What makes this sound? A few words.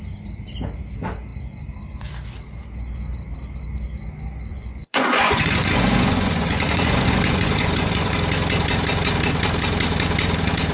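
engine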